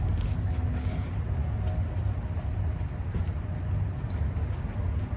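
Steady low outdoor rumble of urban background noise, with a few faint clicks near the end.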